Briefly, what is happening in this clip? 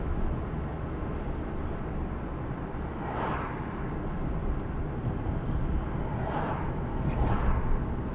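Car driving on the road: a steady low rumble of engine and tyres.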